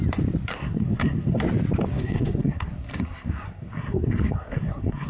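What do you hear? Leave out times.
People talking indistinctly over a low, uneven rumbling noise.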